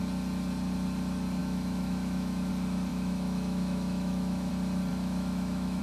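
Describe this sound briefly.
Electric air compressor motor running with a steady, even hum.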